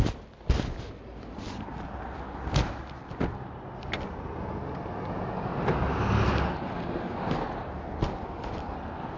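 Car running with a steady low engine and road rumble that swells briefly about two-thirds of the way through, broken by several sharp clunks and knocks.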